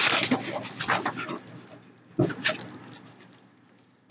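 A cardboard subscription box being handled and opened: a loud scraping rustle of the cardboard flaps at the start, then smaller rustles and clicks, and a single knock about two and a half seconds in.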